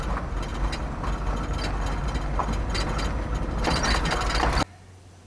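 A vehicle driving slowly, heard from inside the cab through an open window: a steady low rumble with scattered clicks and rattles. It cuts off abruptly about four and a half seconds in, leaving only a faint background.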